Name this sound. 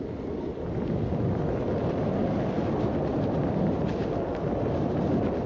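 wind noise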